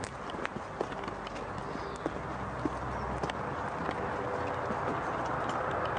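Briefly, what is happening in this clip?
Footsteps walking on a paved path with irregular clicks and knocks of a handheld camcorder being carried, over a steady hiss.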